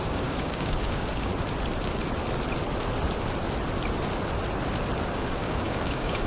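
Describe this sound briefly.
Steady rain falling on the pine forest and nest, an even hiss of drops with no single sound standing out.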